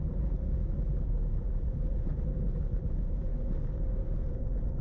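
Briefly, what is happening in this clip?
A steady rush of wind on the microphone, with tyre rumble, from a Brompton folding bicycle coasting fast down an asphalt road. A steady low hum runs through it.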